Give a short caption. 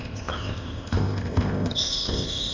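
Basketball being dribbled on a wooden gym floor, with sneakers squeaking sharply on the floor as players cut and defend.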